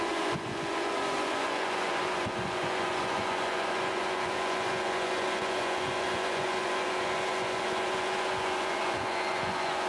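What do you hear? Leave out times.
Motorboat engine running steadily at towing speed, a constant drone over a rush of wind and water noise.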